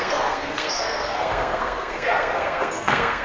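Voices and laughter echoing around a gym, with short, high sneaker squeaks from players on the hardwood court.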